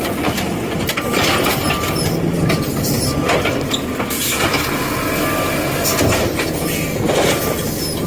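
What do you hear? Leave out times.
Side-loading garbage truck working its route: diesel engine and hydraulics running as the automated arm handles a wheeled cart, with clattering knocks.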